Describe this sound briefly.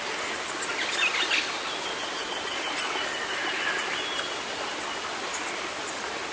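Steady rush of flowing river water.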